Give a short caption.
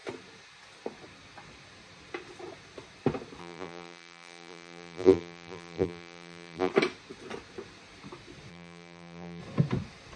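Small objects being handled and set down on a tabletop: scattered light clicks and taps at an uneven pace.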